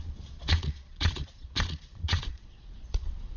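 Footsteps of a person walking quickly or jogging, about two steps a second, over a steady low rumble of movement on the microphone.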